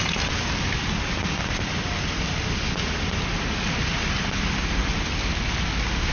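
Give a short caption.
Drizzle falling steadily, an even hiss of light rain on leaves, grass and paving, with a few sharp ticks of single drops.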